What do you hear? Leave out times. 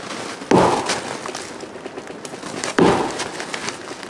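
Axe striking the trunk of a standing dead tree.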